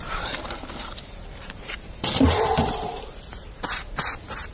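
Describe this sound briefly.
Rotten wood and bark being torn and broken off a fallen log by hand: irregular cracking, tearing and scraping.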